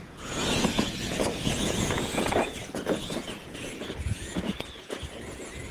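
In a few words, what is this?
RC monster truck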